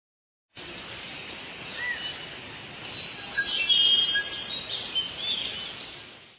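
After about a second of silence, steady outdoor background noise with a few short bird chirps and calls in the middle; it fades out near the end.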